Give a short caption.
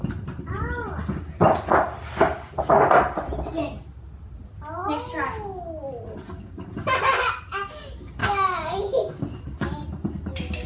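A young child's voice babbling and calling out in high, gliding tones, with no clear words. A few sharp knocks come in between.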